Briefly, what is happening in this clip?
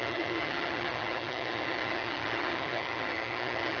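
Lorry's diesel engine running steadily to drive a truck-mounted knuckle-boom crane's hydraulics.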